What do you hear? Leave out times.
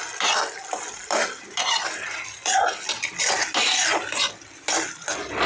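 Flat metal spatula scraping and clinking against a metal kadhai while stirring Maggi noodles, in irregular bursts of strokes.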